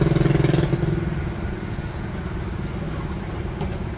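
An engine running with a steady low hum, loudest for about the first second and then settling to a lower, even level.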